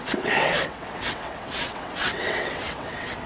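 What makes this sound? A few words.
scraping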